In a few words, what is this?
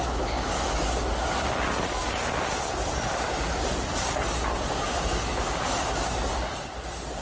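train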